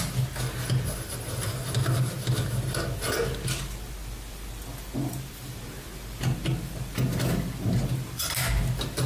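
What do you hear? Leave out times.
Screwdriver backing out screws from a gas stove's sheet-metal front panel, with irregular metallic clicks, scrapes and knocks as the panel and timer mechanism are handled.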